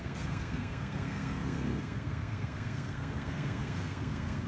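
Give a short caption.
Steady low rumble of street traffic, motor vehicles running nearby.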